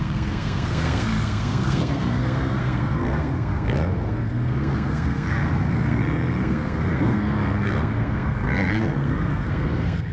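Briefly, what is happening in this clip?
Motocross dirt bike engines racing on the track, their pitch rising and falling as the riders work the throttle through jumps and turns.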